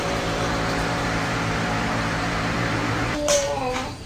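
A steady mechanical hum made of several even tones, which cuts off suddenly about three seconds in. A brief voice follows near the end.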